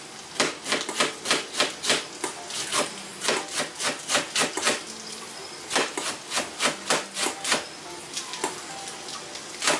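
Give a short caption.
Kitchen knife chopping on a wooden cutting board.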